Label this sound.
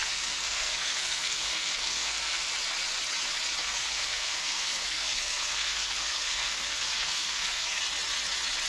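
frying fish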